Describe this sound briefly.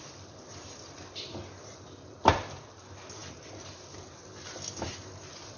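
Silicone spatula stirring a thick, moist grated bottle gourd mixture in a nonstick kadhai: soft scrapes and scattered light clicks against the pan.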